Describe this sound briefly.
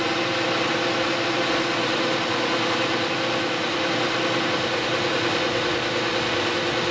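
Chrysler 300's engine starting.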